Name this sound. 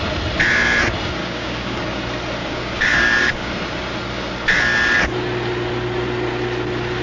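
bell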